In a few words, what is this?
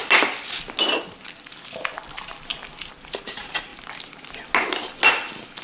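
plates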